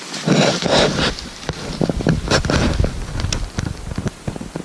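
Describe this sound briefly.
Someone moving through dense brush on foot: twigs snapping and crackling, with bursts of branches and clothing rustling.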